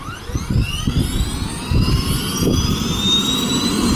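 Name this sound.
helicopter turbine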